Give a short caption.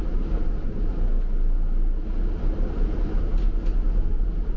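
Double-decker bus in motion, heard from inside: a steady low drone of engine and road noise.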